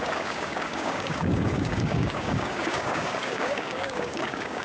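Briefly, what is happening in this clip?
Marmot Cave Geyser erupting in a small, low-energy eruption, its pool water churning and splashing up in sprays without pause.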